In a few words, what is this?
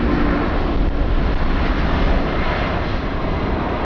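jet airliner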